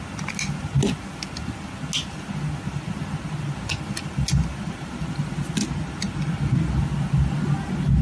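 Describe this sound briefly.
Utility knife blade cutting thin slices off the edge of a translucent blue soap bar: sharp, irregular clicks and crackles as the blade passes through the soap, a few much louder than the rest, over a faint low rumble.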